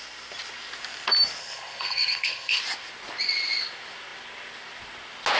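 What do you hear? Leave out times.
A few sharp knocks and clinks.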